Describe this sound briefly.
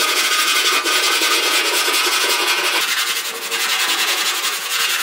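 Hand-held wire brush scrubbing rust off the sheet-steel tray of an old wheelbarrow: rapid back-and-forth scratching strokes of bristles on rusted metal.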